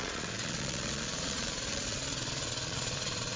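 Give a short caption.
Pull-started Predator 212 single-cylinder four-stroke engine on a mini bike.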